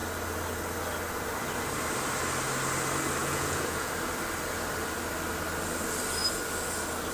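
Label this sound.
ambient hum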